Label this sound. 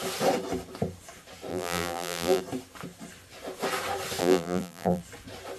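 wood handling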